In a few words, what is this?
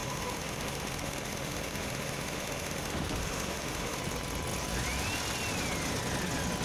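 engine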